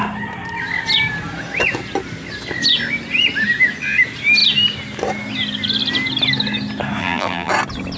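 A metal spoon clinks and scrapes against a metal pot as rice is scooped out, a few sharp clinks with the loudest just after the start. Birds chirp and call throughout, with a quick trill about five and a half seconds in.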